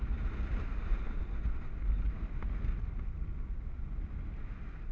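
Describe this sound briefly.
Wind buffeting a helmet-mounted action-camera microphone while cycling, a steady rushing rumble that rises and falls with the ride.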